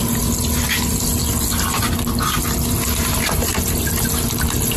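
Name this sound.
water spray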